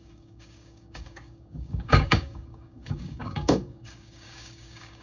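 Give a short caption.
Kitchen handling noises: light clicks and rustling.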